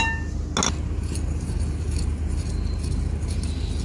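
A glass bowl gives a short ringing clink as it is struck, and a sharp knock follows under a second in. After that come faint light ticks and scraping as a wire whisk begins working powdered sugar into raw eggs in the glass bowl, over a steady low hum.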